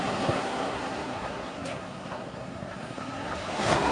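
Shallow seawater washing and sloshing with small waves, with wind on the microphone; it swells a little near the end.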